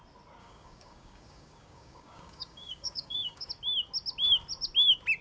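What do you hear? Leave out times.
Yellow-cheeked tit calling.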